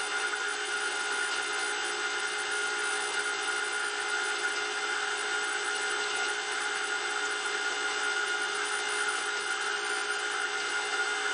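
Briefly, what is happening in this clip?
Brushless electric motor driving a bench-test oil pump for a homemade gas-turbine engine, running at a constant speed and pumping hot 0W20 oil. It makes a steady whine of several held tones over a mechanical whirr, with no change in speed.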